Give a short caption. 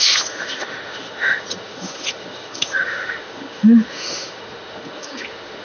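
Paper and cardstock rustling and sliding under the hands as layered card panels are pressed down and shifted into position, in short scattered scrapes.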